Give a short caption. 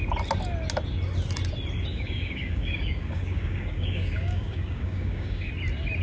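Small birds chirping and twittering over a steady low background rumble.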